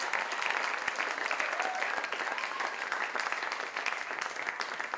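Theatre audience applauding, a dense, steady clapping that thins slightly near the end.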